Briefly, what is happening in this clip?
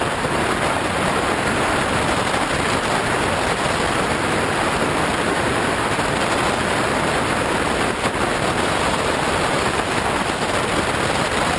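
Onboard sound of an RC model airplane.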